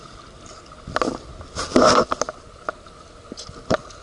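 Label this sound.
boat motor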